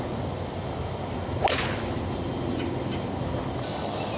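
A golf club striking the ball off the tee: one sharp, loud crack about one and a half seconds in.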